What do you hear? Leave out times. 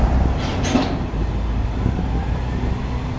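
Open-air parking tram underway: the tractor's engine and tyres rumble steadily over road and wind noise.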